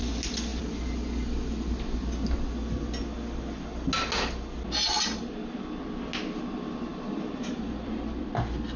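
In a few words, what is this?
frying bacon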